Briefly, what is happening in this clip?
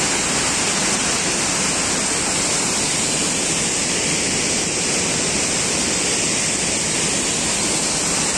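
Waterfall rushing as a steady, unbroken roar of falling water, with a constant high hiss on top.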